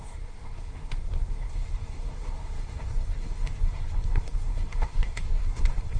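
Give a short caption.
Small parts of a GMADE BOM RC crawler's rear cantilever suspension being fitted together by hand: irregular light clicks and taps.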